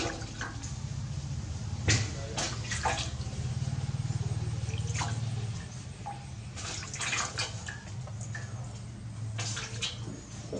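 Water splashing and dripping in a large aluminium basin as hands dip and rub a small body in it, in short irregular splashes over a steady low hum.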